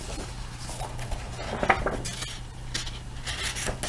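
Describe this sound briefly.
Pages of a paperback picture book handled and turned, giving a series of brief, faint paper rustles over a steady low hum.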